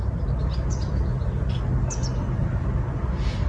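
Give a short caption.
Small birds chirping in short, scattered high calls, over a steady low rumble.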